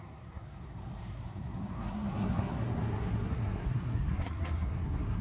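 A motor vehicle's engine rumbling low, growing gradually louder over the first few seconds and then holding steady, with two faint clicks near the end.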